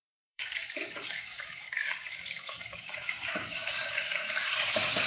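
Chicken pieces frying in ghee and butter in a nonstick pan: a hissing sizzle that starts abruptly about half a second in and grows louder. A spatula stirring the pieces gives a few low knocks and scrapes.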